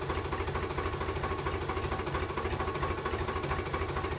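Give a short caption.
Tractor engine running steadily with a fast, even low chugging while the model tractor pulls a cultivator through sand.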